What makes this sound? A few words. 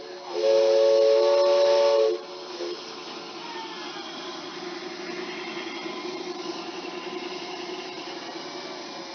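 train whistle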